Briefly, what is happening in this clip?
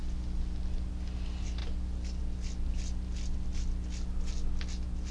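Thumb flicking the bristles of a paint-loaded toothbrush to spatter acrylic paint onto a canvas.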